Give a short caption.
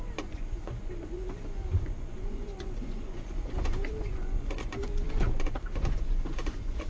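Jeep Wrangler crawling along a bumpy dirt trail: a steady low engine and drivetrain rumble under frequent sharp clicks and knocks from the body and gear rattling over the ruts.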